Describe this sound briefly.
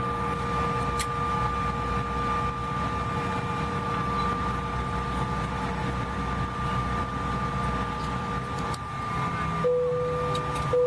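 Cabin noise of a Bombardier CRJ-900 taxiing: a steady low rumble with the whine of its rear-mounted GE CF34 turbofans at idle, a higher and a lower tone held steady.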